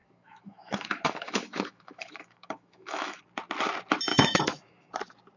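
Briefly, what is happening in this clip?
Whole coffee beans poured from a paper bag into a stainless steel measuring cup: an irregular run of clicks and clinks as the beans strike the metal, coming in uneven spurts.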